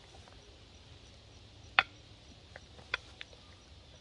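Sharp knocks and taps of food preparation at a cutting surface: one loud knock about two seconds in, then several lighter taps over the next two seconds.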